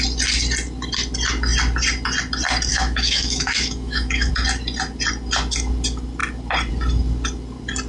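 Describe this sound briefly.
A mixing stick scraping around inside a small jar of black chalk paste as it is stirred hard.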